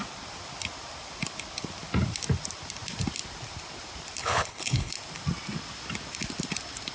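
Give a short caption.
Campfire kindling and birch bark catching from a lit match.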